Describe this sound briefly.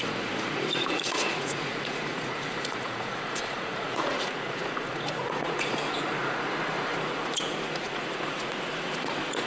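Tennis rally on a hard court.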